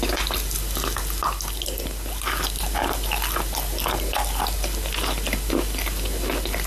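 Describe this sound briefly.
Close-miked biting and chewing of chunks of chalk and clay-chalk: dense crisp crunching with sharp cracks.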